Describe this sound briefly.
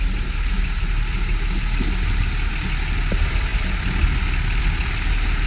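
Caterpillar 3116 diesel of a 1995 Stewart & Stevenson M1078 LMTV truck running as the truck crawls along through mud and slush.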